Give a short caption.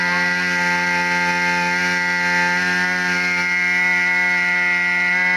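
The 23 cc two-stroke engine of an Echo backpack power sprayer revs up and holds at full throttle, running at a steady high pitch while it drives the pump for a long-reaching spray.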